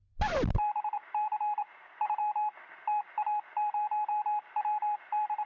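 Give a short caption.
Morse code beeping.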